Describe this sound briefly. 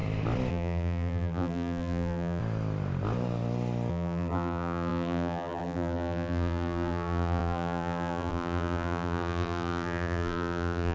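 Motorcycle engine under way, its pitch climbing and dropping sharply several times as it shifts gears.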